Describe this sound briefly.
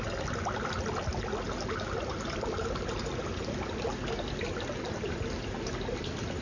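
Water trickling and dripping steadily into a small pond, with a constant patter of little drips.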